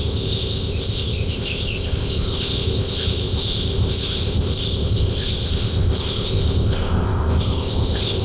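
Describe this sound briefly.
Small birds chirping densely and rapidly, with a steady low hum and rumble underneath.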